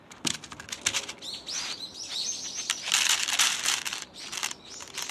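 Crackling and rustling handling noise, thickest about two and a half to four seconds in, with a quick run of short high bird chirps about one and a half seconds in.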